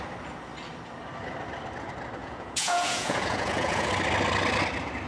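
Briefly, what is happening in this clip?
Alco RS32 diesel locomotive, its Alco 251 V12 engine, moving light through a switch, with swells of running noise.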